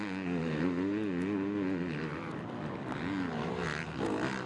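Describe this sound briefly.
Several motocross bike engines racing on a dirt track, their pitch rising and falling as the riders work the throttle through corners and over jumps.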